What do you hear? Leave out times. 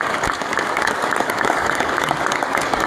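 Audience applauding.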